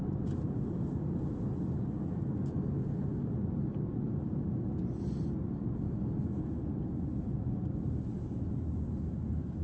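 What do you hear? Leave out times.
Steady road and engine noise heard inside a moving car's cabin.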